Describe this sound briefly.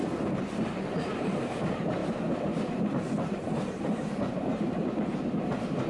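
Heritage steam railway carriage running along the line, heard from inside: a steady rumble with the clatter of wheels on the track.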